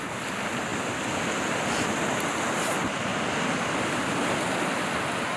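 Small waves washing onto a sandy beach: a steady rushing noise.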